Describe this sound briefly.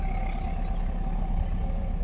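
Wind rumbling on the microphone in open country, with a faint steady hum and scattered short, high chirps.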